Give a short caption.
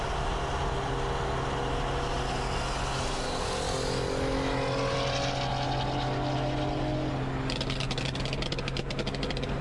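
Infiniti G35 coupe's twin-turbo VQ35DE V6 revving up and down as the car slides sideways.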